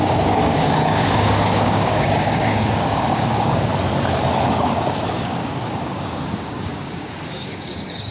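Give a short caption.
A car driving past on a wet cobbled street, its tyres hissing over the stones with a low engine rumble underneath.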